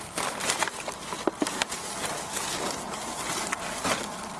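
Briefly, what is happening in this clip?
Pigs chewing and snuffling as they root through the soil and leaves for strawberries: a run of irregular crunching clicks and snorts.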